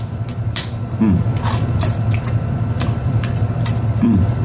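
Snow crab leg shells cracking and clicking in the hands as the meat is worked out, a scattered series of sharp snaps and clicks, with two brief hums from the eater about a second in and near the end.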